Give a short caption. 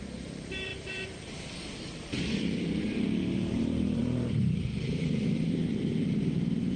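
Road traffic by a flooded street: vehicle engines running.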